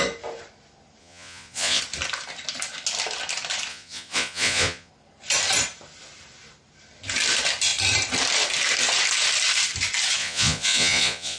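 Metal kitchen utensils clattering and scraping against metal pots, in two long spells of rapid scrapes and clinks, with a single knock between them.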